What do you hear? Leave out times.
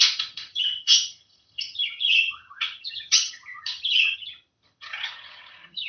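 Budgerigar chirping.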